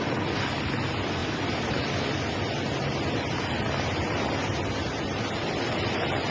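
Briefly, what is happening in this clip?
Helicopter hovering close by, its rotor and engine noise blended with the rush of fast-flowing floodwater into one steady, dense noise.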